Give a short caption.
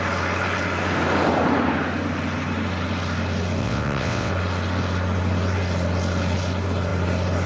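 Caterpillar Challenger MT875C tracked tractor working under load, its diesel engine running with a steady deep drone as it pulls a large disc cultivator through stubble.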